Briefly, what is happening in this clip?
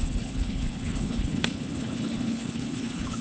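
Outdoor lakeside ambience.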